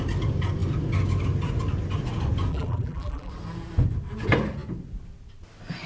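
A low rumble swells and holds for about four seconds, then two sharp thumps about half a second apart, the second louder, followed by a brief lull and faint rustling near the end.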